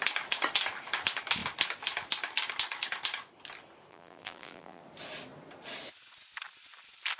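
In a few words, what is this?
spray can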